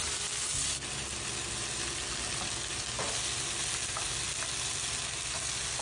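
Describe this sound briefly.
Onions and tomatoes sizzling steadily as they fry in a pan, stirred with a wooden spoon, with a few sharp knocks of the spoon against the pan.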